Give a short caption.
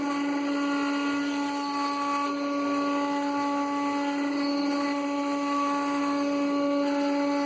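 CNC stone router spindle running with a steady whine as its bit engraves a marble slab.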